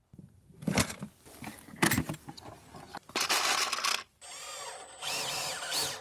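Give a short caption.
Makita 18V cordless drill-driver driving screws into timber planks in a series of short and longer runs, the motor whine rising in pitch as each run spins up and cutting off between screws. A few sharp knocks come before the first run.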